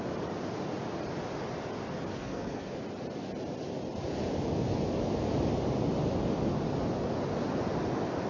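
Sea surf washing onto the beach in a steady rush of noise that swells a little about four seconds in.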